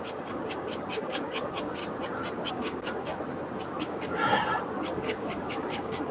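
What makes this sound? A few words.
paintbrush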